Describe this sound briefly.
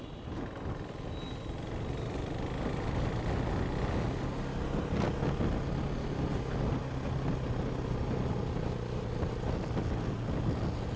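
Sport motorcycle's engine running steadily while riding along, with wind and road noise.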